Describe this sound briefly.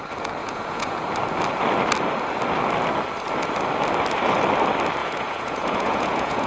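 Onboard sound of a 1/10 electric RC touring car (Tamiya TA06 with a Hobbywing V10 21.5-turn brushless motor) racing: a motor and gear whine that rises in pitch each time it accelerates, over the hiss and rattle of the drivetrain and tyres on asphalt. Sharp clicks from the chassis now and then.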